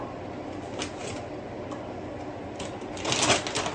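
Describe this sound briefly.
Chicken strips cooking in a grill pan: irregular clicking and crackling.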